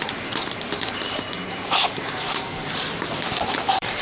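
A thick paste being mixed by hand: faint soft, sticky squishes and scattered light clicks.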